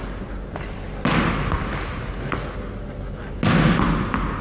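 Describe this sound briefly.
A tennis ball being punched and caught.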